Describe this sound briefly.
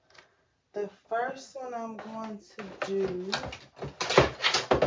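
Mostly a woman's quiet, indistinct speech.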